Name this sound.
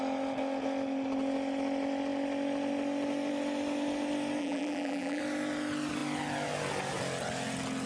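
engine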